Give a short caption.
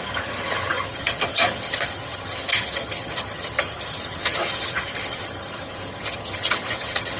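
Irregular clicks, scrapes and rustling of gloved hands working the wiring box of a circulator pump, handling wires and small metal parts.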